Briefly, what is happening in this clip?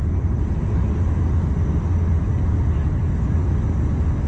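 Cabin noise of a Bombardier Dash 8 Q400 turboprop heard from a window seat beside the propeller during the descent to land.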